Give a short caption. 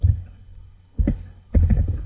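Computer keyboard being typed on: irregular key taps in small clusters with short pauses between them.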